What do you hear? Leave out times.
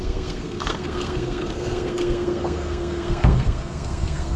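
A motor running steadily, a low hum with a slowly wavering tone, with scattered light clicks and knocks over it.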